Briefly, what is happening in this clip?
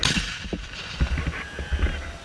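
Civil War field artillery cannons firing down the line.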